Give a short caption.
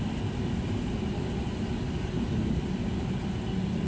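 TrolZa-62052.02 trolleybus running, heard from inside: steady road and running noise with a low electric hum.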